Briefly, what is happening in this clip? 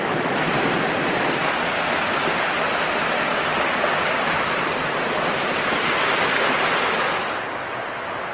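Small snowmelt stream rushing over mossy cascades.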